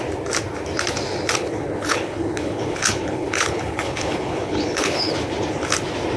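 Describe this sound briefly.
A 3x3 Rubik's cube is being turned by hand.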